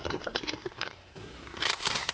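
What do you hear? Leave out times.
A car tyre crushing a pet bowl full of dry pet food: dense crackling and crunching as the bowl shatters and the kibble is ground under the wheel. It comes in two long runs.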